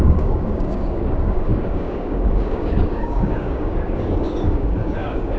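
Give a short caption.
Inside a Bombardier R62A subway car under way in a tunnel: a steady roar of wheels on rails, with a faint whine that shifts in pitch and a few sharp knocks.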